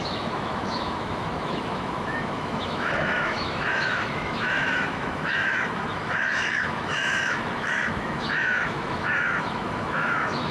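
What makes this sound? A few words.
crow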